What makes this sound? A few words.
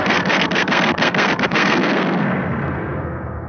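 noise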